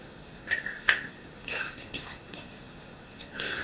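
Plastic mustard squeeze tubes and their screw caps being handled: a few faint clicks and short rustles spread through, with a longer rustle near the end.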